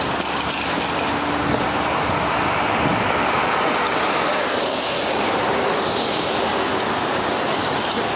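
Steady road noise: bicycle tyres hissing on wet tarmac as a stream of cyclists freewheels downhill past, over a background of traffic.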